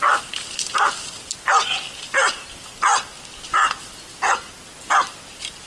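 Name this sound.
dog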